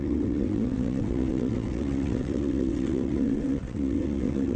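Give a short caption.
Enduro dirt bike engine running under load on a trail ride, its revs rising and falling with the throttle.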